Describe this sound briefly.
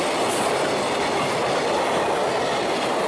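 A JR Freight EF210 electric locomotive and its long high-speed container freight train passing at speed.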